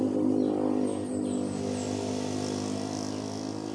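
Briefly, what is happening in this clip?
A small engine running steadily at a constant pitch, slowly fading.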